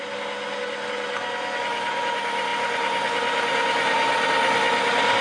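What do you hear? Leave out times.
Electric meat grinder running, its motor whining steadily as the auger crushes hard, crunchy pink crystals.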